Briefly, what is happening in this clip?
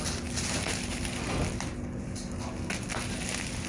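Bubble wrap crinkling and crackling as it is handled around a box, with scattered sharp clicks throughout and a few louder ones.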